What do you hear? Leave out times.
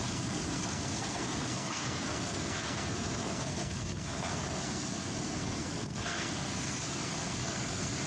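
Super-cyclone wind and very heavy rain at full strength.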